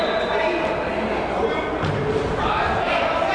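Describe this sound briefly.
Players' voices calling out in a large, echoing indoor hall during a seven-a-side football game, with the ball thudding now and then as it is kicked.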